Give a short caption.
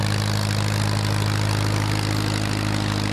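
Farmall M tractor's four-cylinder engine running at a steady speed while it drives through snow.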